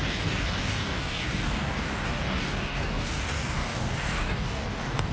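Steady rain and the swish of car tyres on a wet street, over a low rumble of passing traffic.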